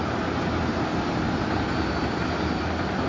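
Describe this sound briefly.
Heavy diesel construction machinery running under load: a steady engine drone with a high whine that rises and falls several times, changing abruptly a few times along the way.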